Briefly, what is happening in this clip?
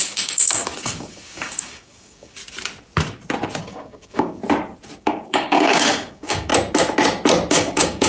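Plastic air filter housing and cover being fitted back onto a small generator engine by hand: scattered knocks, rubs and clicks of plastic parts.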